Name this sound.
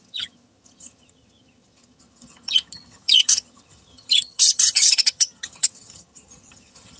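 budgerigar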